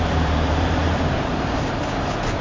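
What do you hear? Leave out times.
Silence.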